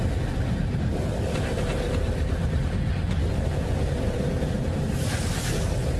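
Space sonification presented as the sound of Neptune's moon Triton: a steady, deep rumble with a faint steady hum in it. A brief hiss swells up about four and a half seconds in.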